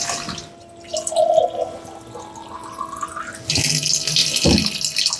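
Water running from a kitchen faucet into a small glass sample container at a sink, in two short runs: one at the start and a longer one about three and a half seconds in. Between them there is a faint rising tone, and there is a single knock about four and a half seconds in.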